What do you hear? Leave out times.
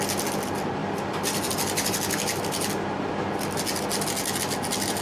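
Rapid rasping scrape of a wire-handled enamel sifter being worked to shake white vitreous enamel powder through its mesh.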